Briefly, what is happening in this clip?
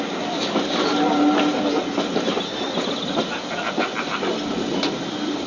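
Railway coaches rolling slowly along the track, heard from a carriage window.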